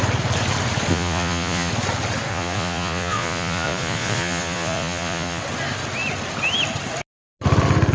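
Small motorcycle engine running at low speed through shallow floodwater on a road, with the wash of water around the wheels. The sound cuts out for a moment near the end, then the engine hum comes back.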